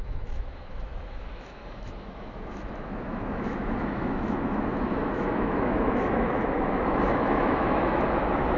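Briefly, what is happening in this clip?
Boeing P-8 Poseidon's twin CFM56 turbofans during the landing rollout on a wet runway.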